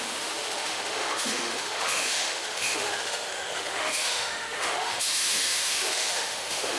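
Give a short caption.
Automatic bottle trolley packer running: a steady motor hum under continuous metallic clattering.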